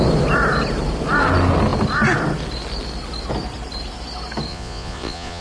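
A duck quacking three times in quick succession, harsh calls about a second apart, then falling quiet.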